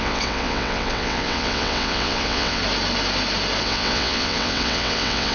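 Steady whirring air noise from a bench extractor fan and a room air conditioner, with a hot air rework station blowing. A thin higher hiss comes in about a second in.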